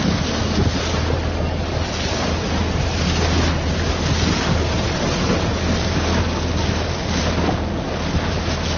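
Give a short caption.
A boat's engine running steadily under way, a low drone, with wind noise on the microphone and water rushing past the hull in uneven swells.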